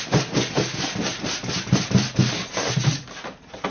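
Foam packing insert rubbing and scraping against the cardboard box as it is worked loose and lifted out, a fast, uneven run of strokes that thins out near the end.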